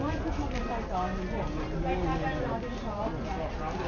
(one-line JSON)
{"title": "Narodni trg, Pula, Chorwacja - marketplace", "date": "2021-09-10 11:43:00", "description": "produce market in Pula. place bustling with customers and vendors. (roland r-07)", "latitude": "44.87", "longitude": "13.85", "altitude": "7", "timezone": "Europe/Zagreb"}